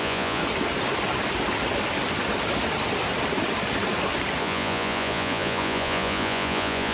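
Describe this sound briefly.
Creek water running with a steady, even rush.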